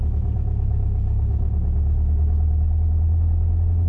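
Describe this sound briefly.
1973 VW SP2's air-cooled flat-four with dual 40 carburettors and stainless exhaust, heard from inside the cabin while driving, running steadily under light throttle with small rises and falls in pitch.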